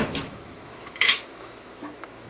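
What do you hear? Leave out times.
Sheet-metal duct sections being slid and pushed together, with scraping and knocks of thin metal.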